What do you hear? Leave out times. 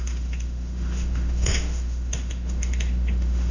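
A knife blade scoring and cutting into a wooden paint stick.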